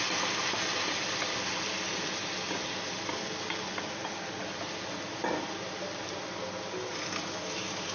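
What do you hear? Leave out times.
Washed rice poured into a pot of hot olive oil, butter and toasted egg noodles, sizzling loudly as it goes in and being stirred with a wooden spoon.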